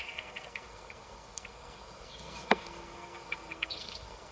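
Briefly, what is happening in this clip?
Kitchen knife slicing a tomato on a wooden cutting board: a handful of sharp knocks as the blade meets the board.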